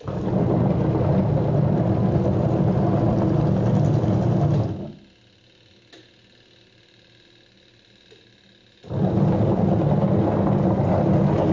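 Midea 10 kg twin-tub washing machine's wash motor churning a load of clothes with a steady whir. It runs for about five seconds, stops for about four, then starts again: the stop-start rhythm of the wash cycle.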